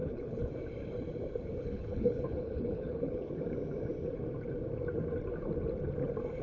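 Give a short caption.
Muffled, steady underwater noise picked up by a camera in its waterproof housing, with a constant low hum and a few faint held tones.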